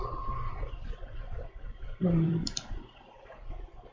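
A couple of sharp clicks close together, nearly three seconds in, just after a short hum of a man's voice; a faint steady tone runs through the first second.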